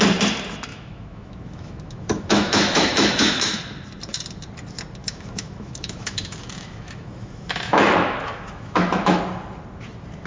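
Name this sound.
power screwdriver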